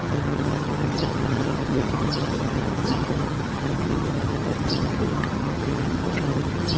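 Steady low rumble of city traffic, with short high chirps of a small bird every second or two.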